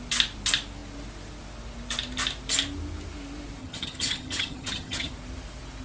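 Aerosol anti-frizz hairspray sprayed onto hair in short puffs: three groups of quick sprays, the last group just after the middle.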